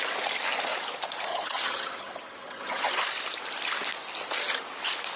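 Light splashing and trickling of creek water as a hooked coho salmon is played near the surface, with one sharp knock about one and a half seconds in.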